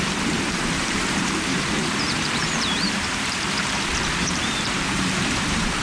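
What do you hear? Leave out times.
Shallow river water running over stones, a steady, even rush of flowing water.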